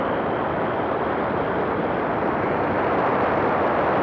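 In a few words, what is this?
ultralight aircraft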